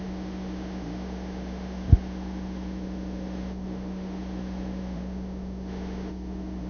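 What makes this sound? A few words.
mains hum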